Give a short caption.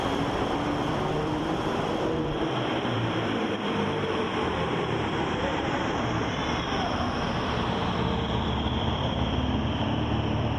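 2004.5 Dodge Ram 2500's 5.9 Cummins inline-six turbo diesel, fitted with an aftermarket pulse exhaust manifold, making a full-throttle pull on a chassis dyno.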